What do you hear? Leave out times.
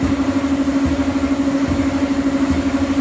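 Escalator step-cleaning machine running on a moving escalator: a steady motor hum with a fast, even pulse.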